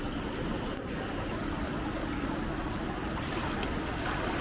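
Water splashing from a swimmer's strokes, starting about three seconds in, over the steady hum of an indoor pool hall.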